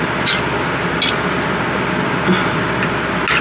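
A few light, separate clicks of utensils against a plate, spread out over steady room hiss.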